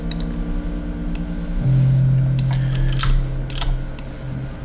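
Scattered clicks of a computer keyboard and mouse, about eight in all, several grouped a little past three seconds in. Under them is a steady low hum that gets louder about two seconds in.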